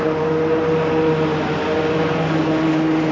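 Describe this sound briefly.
Self-propelled forage harvester chopping maize, its engine and cutterhead running steadily.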